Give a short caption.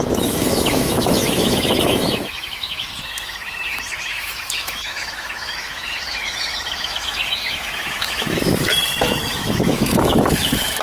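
Road bike rolling along a country lane, heard from a camera on the bike: wind and road noise on the microphone, with birds singing throughout.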